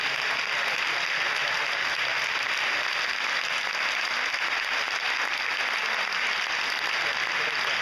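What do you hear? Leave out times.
Large audience applauding steadily.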